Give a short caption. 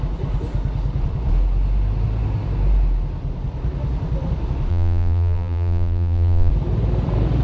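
Small motorcycle being ridden along a road: the engine runs under a steady heavy low rumble.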